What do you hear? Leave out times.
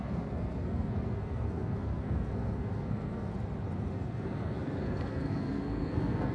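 Steady low rumble of street traffic around an open-air food stall, over the sizzle of a batch of kachoris deep-frying in hot oil in a large iron karahi.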